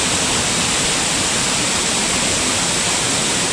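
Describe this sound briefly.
Steady rushing of a waterfall, an even wash of falling water.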